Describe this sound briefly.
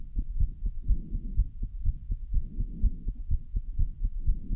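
A person's fast heartbeat recorded on a phone, in quick, regular low beats, raised after half an hour of running up and down stairs.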